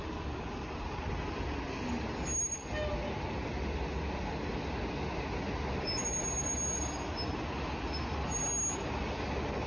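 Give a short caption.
TTC city bus driving past and pulling away on a wet street.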